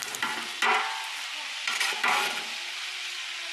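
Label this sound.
spatula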